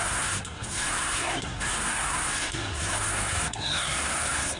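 Airbrush spraying paint onto a small wooden minnow lure: a steady hiss of air and paint that breaks off briefly about once a second as the trigger is let up, over a low hum.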